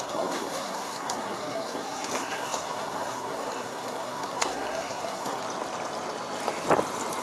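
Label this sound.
boat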